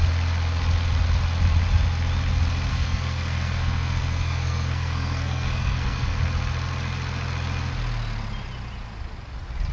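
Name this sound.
tractor engine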